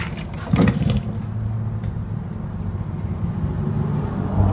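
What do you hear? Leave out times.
A vehicle passing by.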